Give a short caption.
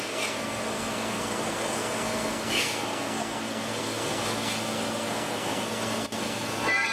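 Butyl rubber tape hot-melt coating machine running: a loud, steady mechanical hum from its motors and rollers, with a few short clicks and knocks.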